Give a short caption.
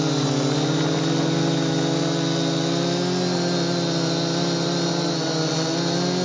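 Syma toy quadcopter's small electric motors and propellers buzzing steadily in flight, heard close up from the phone carried on the drone. The pitch wanders slightly up and down.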